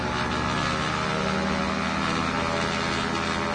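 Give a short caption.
Rotax 912 iS four-cylinder boxer engine of a Viper SD4 light aircraft running on the ground with its propeller turning.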